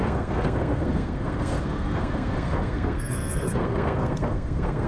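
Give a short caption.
Steady wind buffeting the microphone of a camera on a moving bicycle, a loud rush heaviest in the low range.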